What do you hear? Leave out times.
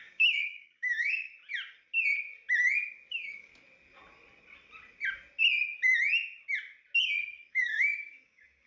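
A caged pelanduk semak (Horsfield's babbler) singing hard, a fast string of short, loud whistled notes that slide up and down, with brief pauses.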